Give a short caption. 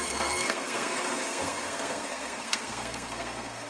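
Meat bandsaw running and cutting through bone-in beef short ribs, slicing the rib plate into strips.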